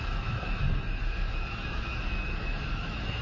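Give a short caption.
A Syma 3-channel RC helicopter flying: its small electric motors whine with a steady high tone while its coaxial rotors whir, the pitch holding level throughout.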